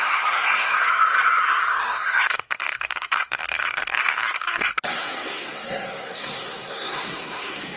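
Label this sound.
basketball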